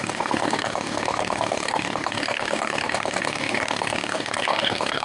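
De Havilland Tiger Moth's four-cylinder inverted inline Gipsy Major engine idling: a steady low hum under a rapid, uneven string of exhaust pops.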